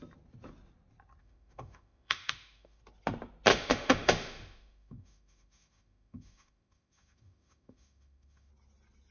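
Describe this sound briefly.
Small straight-blade screwdriver scraping and ticking in the snap-ring slot of a snowmobile bogie wheel, clearing out debris.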